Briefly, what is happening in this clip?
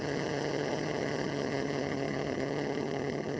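Stihl 440 two-stroke chainsaw idling steadily after milling, letting the engine cool before shutdown.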